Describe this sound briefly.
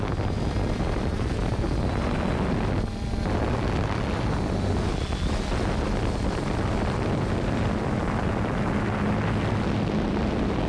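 A drone's motors and propellers running steadily in flight, heard from up close on board as a loud hum that wavers slightly in pitch. Wind noise buffets the microphone.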